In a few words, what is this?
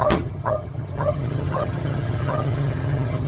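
dog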